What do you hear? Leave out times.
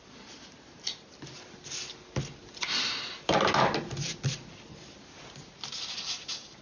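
Scissors cutting paper in several stretches of snips, with paper rustling and being handled in between.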